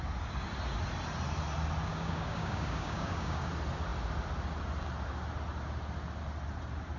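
Steady low hum with a hiss over it, the sound of road traffic or a running vehicle engine.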